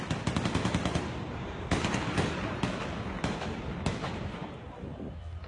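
Heavy automatic gunfire: a rapid burst of about ten shots a second, then scattered single shots and short bursts.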